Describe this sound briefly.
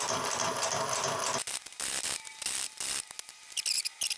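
Sewing machine stitching a leather seam.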